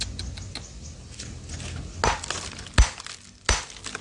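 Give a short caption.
A hand tool tapping and chipping at a stone boulder.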